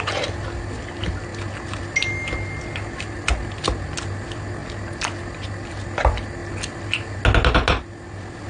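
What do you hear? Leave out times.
Wooden spoon stirring tangerine pieces and sugar in an enamelled pot: scattered soft clicks and taps of the spoon against the fruit and the pot.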